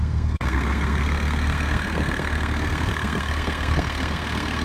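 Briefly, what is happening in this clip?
Flatbed tow truck's engine running steadily.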